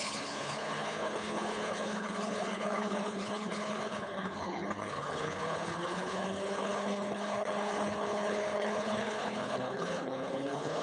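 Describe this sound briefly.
Pickup truck engine held at high revs, the revs rising and falling again and again, while its rear tyres spin and squeal on concrete in a smoky burnout.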